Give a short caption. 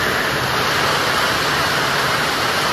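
Heavy monsoon rain pouring steadily, an even, unbroken hiss of water.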